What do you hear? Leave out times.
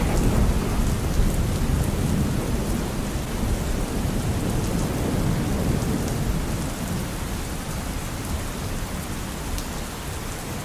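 Thunderstorm: steady rain with low rolling thunder rumbles swelling and fading.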